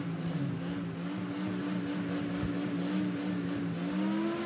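Off-road jeep's engine running at steady revs, its pitch climbing a little near the end.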